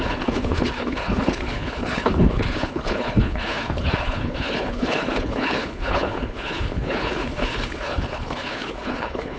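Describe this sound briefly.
Mountain bike rattling and knocking over a rough dirt trail while being ridden, a continuous irregular clatter of small impacts over wind and tyre noise.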